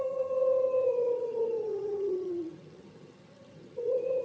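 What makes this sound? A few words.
baby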